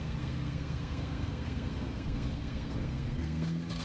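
Off-road 4x4's engine running steadily with a low hum, the pitch rising a little about three and a half seconds in, and a brief sharp noise just before the end.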